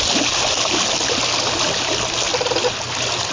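Steady water trickling and lapping over shore stones, a continuous hiss with many small irregular splashes.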